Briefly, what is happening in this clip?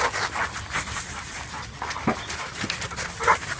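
Dogs running about on gravel.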